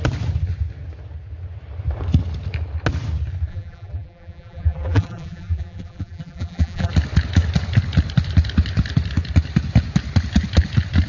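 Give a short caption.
Fireworks display: scattered sharp bangs.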